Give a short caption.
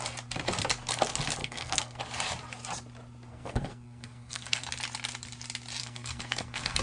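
Foil trading-card packs crinkling and rustling as they are pulled out of a cardboard hobby box and handled, in a run of irregular crackles.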